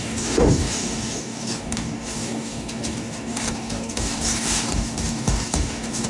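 Gloved hands packing and patting a wet kosher-salt paste over a whole red snapper on a sheet pan, soft gritty crunching and patting, with one loud thump about half a second in and a steady low hum underneath.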